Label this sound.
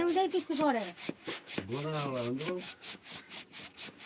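hacksaw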